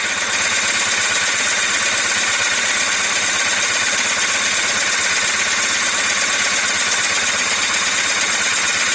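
Sea-Doo 3D's two-stroke engine cranking steadily on its electric starter without catching, then stopping suddenly near the end. The carburetors are still empty of fuel.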